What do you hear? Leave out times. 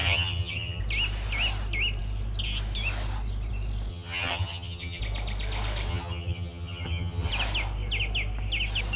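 Birds chirping.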